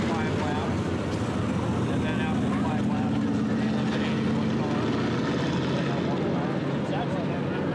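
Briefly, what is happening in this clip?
Several dirt-track hobby stock race cars' engines droning steadily as the field circles the oval.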